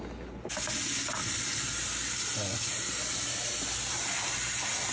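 Kitchen sink tap running steadily, water pouring onto hands rinsing a soapy plastic food container and paper towel; the flow starts abruptly about a second in.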